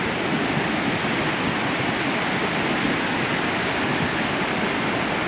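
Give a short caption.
Steady rushing of the Ujj River in full flood, a wide spate of muddy water.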